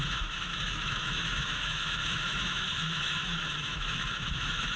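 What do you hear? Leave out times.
Wind blast rushing over a helmet-mounted action camera on a moving Bajaj Pulsar RS200 motorcycle, a steady loud noise with the bike's single-cylinder engine running beneath it.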